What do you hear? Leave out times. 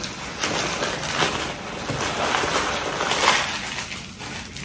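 Crunching and chewing of kettle-cooked potato chips: a dense run of crisp crackles that builds up.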